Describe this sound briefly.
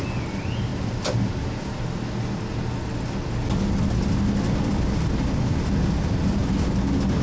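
Machinery inside the deck of the Silver Spade, a Bucyrus-Erie 1950-B electric stripping shovel, running as the upper works swing.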